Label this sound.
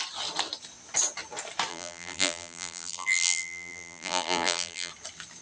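strainer and pot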